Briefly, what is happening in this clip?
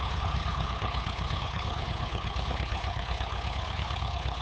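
Young bulls mooing.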